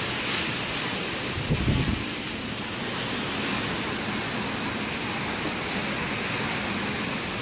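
Typhoon wind and heavy rain: a loud, steady rush of noise, with a brief low thump about one and a half seconds in.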